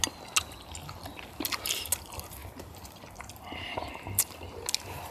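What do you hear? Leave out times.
Several people eating spicy braised chicken and webfoot octopus: close chewing and biting, with irregular sharp clicks and smacks.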